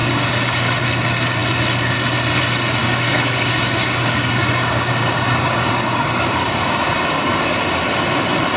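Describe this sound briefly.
Case IH 2166 Axial-Flow combine running while harvesting corn: a steady engine and threshing hum that grows steadily louder.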